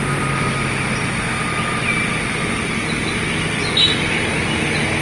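Steady low mechanical hum with background noise, with a faint high chirp about two seconds in and a brief, slightly louder cluster of high chirps about four seconds in.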